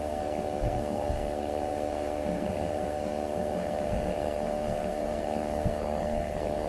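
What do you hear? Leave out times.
Steady electrical hum in the recording, a stack of even, unchanging tones.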